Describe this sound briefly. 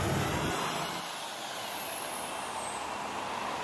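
Diesel city buses driving past, engines running as they pull away, over street traffic noise.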